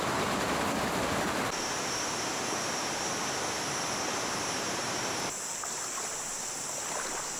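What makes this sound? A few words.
river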